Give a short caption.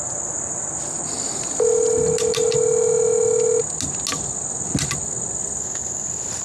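Telephone ringback tone from a smartphone's speaker.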